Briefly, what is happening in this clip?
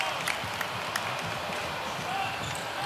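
Basketball being dribbled hard on a hardwood court, the ball's bounces coming as irregular low thuds mixed with players' running footsteps.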